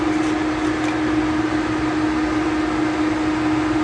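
Induction cooktop running with a steady hum: its cooling fan and a constant mid-low tone.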